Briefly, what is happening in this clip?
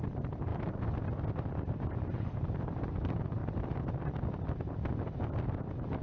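Steady, deep wind rumble on the microphone of a helmet-mounted action camera while riding a SYM Maxsym TL 508 maxi-scooter, with the scooter's running and road noise mixed in beneath it.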